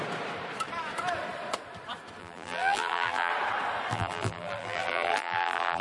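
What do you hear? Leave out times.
Badminton rally in an arena.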